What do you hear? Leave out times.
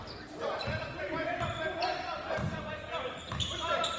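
Basketball game sounds echoing in a large gymnasium: a ball bouncing on the hardwood court and players and coaches calling out in indistinct shouts.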